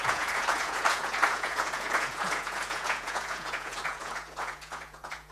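Audience applauding: many hands clapping densely, then thinning out and fading near the end.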